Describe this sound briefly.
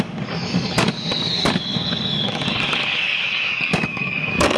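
Fireworks going off: sharp bangs from bursting shells and firecrackers at uneven intervals, over steady crackling.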